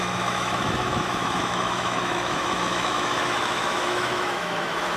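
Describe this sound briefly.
Kubota M6040SU tractor's diesel engine running steadily under load as it pulls a rotary cultivator through paddy mud.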